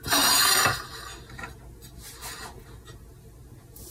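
A ceramic plate sliding across a granite countertop: one short scrape about half a second long, followed by a few faint softer rubs.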